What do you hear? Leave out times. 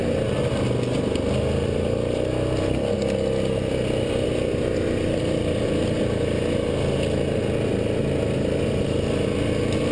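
2014 Yamaha Grizzly ATV's engine running steadily as the quad rides along a trail.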